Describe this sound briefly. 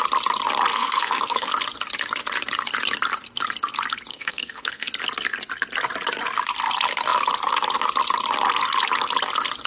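Water dripping and trickling into a stainless steel kitchen sink, with many small drip ticks.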